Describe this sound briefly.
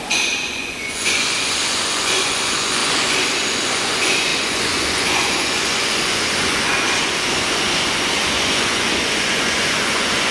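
Steady, loud industrial din.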